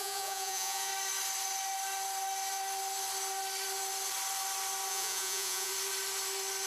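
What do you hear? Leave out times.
A brief knock.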